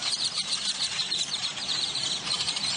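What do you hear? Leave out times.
A large flock of great-tailed grackles calling all at once: a dense, unbroken chorus of overlapping squeals, whistles and chatter.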